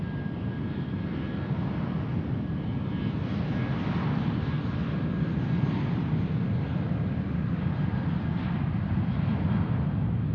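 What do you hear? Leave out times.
Airbus A320-232's two IAE V2500 turbofans spooling up to takeoff thrust.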